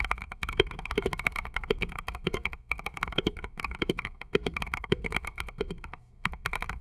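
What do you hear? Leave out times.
Rapid continuous typing on an Epomaker EP75 mechanical keyboard with Epomaker Flamingo linear switches, a stainless steel plate and ESA PBT doubleshot keycaps. The keystrokes run densely, broken by three brief pauses.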